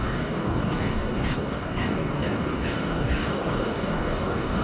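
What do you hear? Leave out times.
A steady low rumble of distant ocean surf.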